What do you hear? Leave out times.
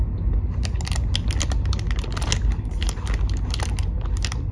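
Close-up eating sounds: biting into and chewing sauce-glazed barbecue chicken wings.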